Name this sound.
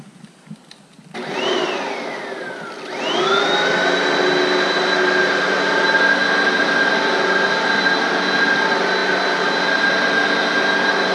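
vacuum cleaner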